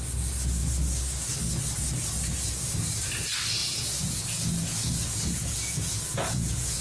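Whiteboard eraser wiping marker writing off a whiteboard: faint rubbing strokes, with one brief sharper sound about three and a half seconds in.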